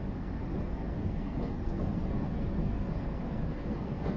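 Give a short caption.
Passenger train running, heard from inside the carriage.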